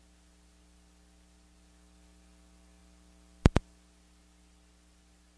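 Steady mains hum on the sound system. A little past halfway, two sharp clicks in quick succession as a clip-on microphone is handled.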